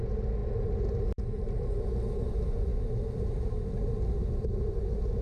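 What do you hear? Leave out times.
Loud, steady wind and road rumble on a GoPro riding with a racing bicycle at speed, with a few faint clicks now and then.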